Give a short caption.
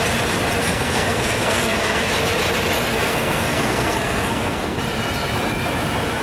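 Double-stack intermodal well cars rolling past: a steady, loud run of steel wheels on the rails, with no locomotive in the sound.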